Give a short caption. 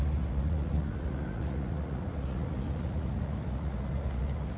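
Steady low rumble of outdoor background noise, with a faint hiss above it and no distinct events.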